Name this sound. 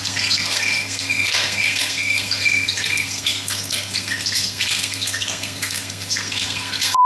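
bleep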